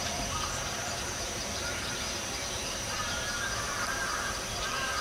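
Outdoor rural ambience: faint scattered bird calls over a steady background hiss and a thin, steady high tone.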